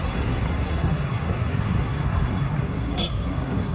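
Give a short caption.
Busy street traffic heard from a moving motorcycle: a steady rush of engines, tyres and wind.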